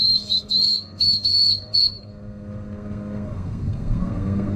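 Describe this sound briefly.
Steam whistle on a Wilesco D21 toy steam engine's boiler, blown in a quick run of about eight short, high-pitched toots, over the steady hum of the running engine.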